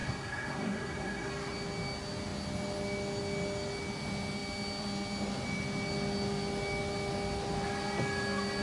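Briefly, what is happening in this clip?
Mazak VTC-300C vertical machining center running with its spindle at speed: a steady, layered mechanical whine, with extra tones coming and going a few times.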